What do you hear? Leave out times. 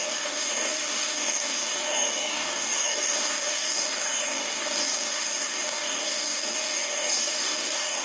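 Bandsaw running steadily with a constant motor whine over a wide hiss while its blade cuts notches into a pine pallet board.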